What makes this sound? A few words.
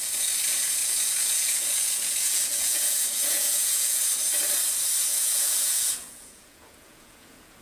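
steam wand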